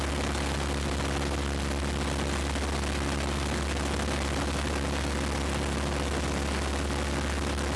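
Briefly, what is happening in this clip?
Piper PA-17 Vagabond's engine and propeller droning steadily in flight, heard inside the small cabin as a deep, even rumble with no change in pitch.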